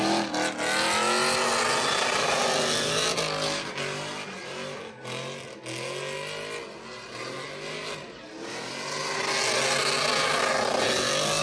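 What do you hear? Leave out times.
Pickup truck engine accelerating and easing off several times, its pitch climbing and falling.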